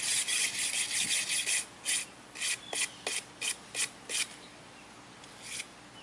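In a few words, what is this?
brush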